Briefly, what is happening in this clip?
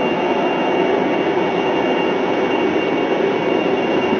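Steady roar of aircraft turbine noise with a thin high whine held on two steady pitches, heard from inside an aircraft's baggage hold.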